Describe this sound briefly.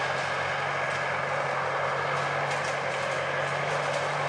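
Valtra A124 tractor's engine running steadily under load as it hauls a loaded log trailer.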